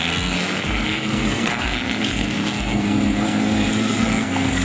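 Engine of a Volkswagen Beetle off-road race car running hard on a dirt track, holding fairly steady pitches, over a regular low pulse about four times a second.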